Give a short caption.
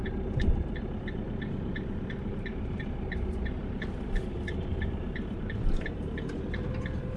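Camper van engine running steadily with a low rumble.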